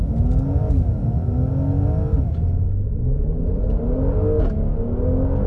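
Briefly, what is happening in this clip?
A Mercedes-AMG GLC43's 3.0-litre twin-turbo V6 accelerates hard at full throttle. Its pitch climbs through each gear and drops back at each of several quick upshifts, with a short sharp snap at several of the shifts.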